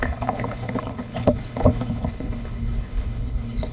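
Boat sitting on the water with a steady low hum, broken by two sharp knocks about a second and a half and two seconds in.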